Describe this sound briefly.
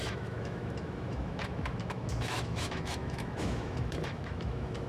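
Hand tools and metal parts clicking and knocking at irregular moments as a turbo inlet pipe is taken off a diesel engine, over a steady low background hum.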